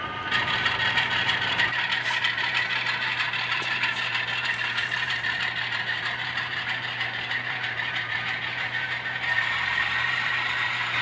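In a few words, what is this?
model train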